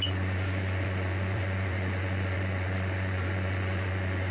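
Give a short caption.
Excavator's diesel engine heard from the cab, running with a steady low hum as the machine works.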